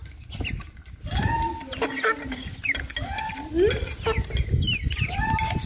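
Chickens clucking as they feed on scraps. Starting about a second in, three drawn-out arching calls come about two seconds apart, with shorter higher calls and light tapping between them.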